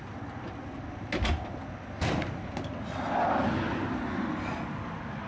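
A front storm door bangs shut with a sharp double clack about a second in, followed by another knock about a second later, then footsteps on concrete steps and a walk.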